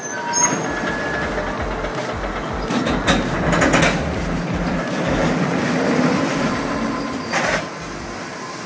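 Rotary railcar dumper turning a loaded wagon over: a steady rumble of machinery and the load sliding out, with sharp metal clanks about three, four and seven and a half seconds in.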